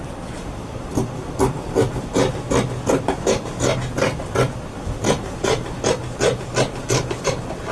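Scissors cutting through adire cotton print fabric: a steady run of short snips, about three a second, starting about a second in.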